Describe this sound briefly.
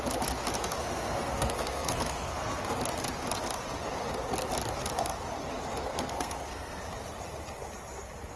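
Gauge 1 live steam model train, an Aster B1 locomotive with its coaches, running along a garden track: a steady rolling noise from the wheels with sharp clicks.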